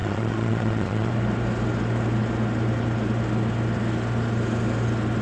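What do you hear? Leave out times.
Steady low hum under an even hiss, unchanging: room background drone.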